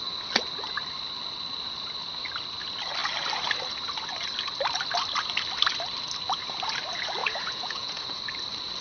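Creek water trickling and splashing lightly as a woven cane fish trap is worked loose and lifted out of the water. Behind it runs a steady high insect drone.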